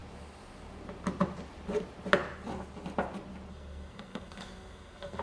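Irregular clicks and knocks of a screwdriver and a new side mirror's mount being handled and fitted against a pickup's door, several sharp ones close together in the middle, the loudest about two seconds in, then sparser toward the end.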